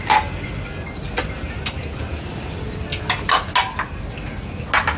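Scattered light clinks and taps of spoons on plates and dishes during a shared meal: single ticks here and there, with a quick run of three about three and a half seconds in.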